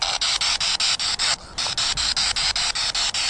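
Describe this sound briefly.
P-SB7 spirit box sweeping through radio stations.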